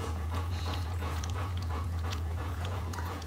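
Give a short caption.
A puppy panting softly, with scattered small clicks, over a steady low hum.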